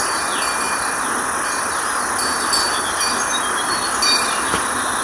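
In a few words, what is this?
insects and birds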